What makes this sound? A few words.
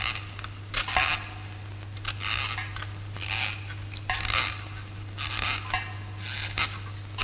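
scraping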